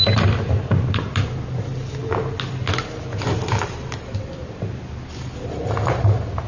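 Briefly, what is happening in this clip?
Irregular sharp clicks and taps of a small plastic component, multimeter buttons and test probes being handled on a workbench.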